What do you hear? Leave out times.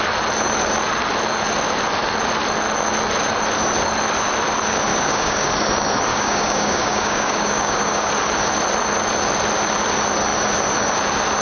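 Skyhunter FPV plane in flight heard from its onboard camera: a steady rush of airflow and electric propeller noise, with a low hum and a thin high whine that wavers slightly.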